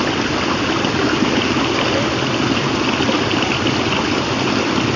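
A small woodland creek cascading over rocks: steady running water.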